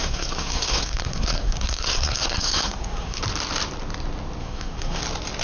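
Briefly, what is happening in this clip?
Clear plastic bags around squishy toys crinkling and rustling as they are handled and moved about, in irregular bursts.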